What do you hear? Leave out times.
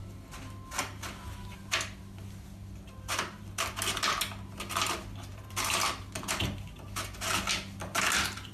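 Irregular clicks, scrapes and rattles of a washing machine's plastic drain pump filter being worked loose and pulled by hand.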